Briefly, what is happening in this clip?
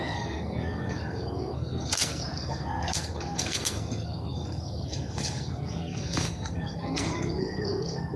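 Scattered sharp snaps and rustles of twigs and leaves as a ripe jackfruit is pulled from its tree and carried through the undergrowth.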